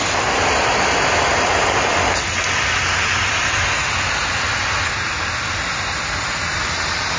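Water spraying steadily from a multi-pattern garden hose nozzle, a hiss. About two and a half seconds in there are a couple of clicks and the hiss changes as the nozzle is switched from a flat spray to a mist.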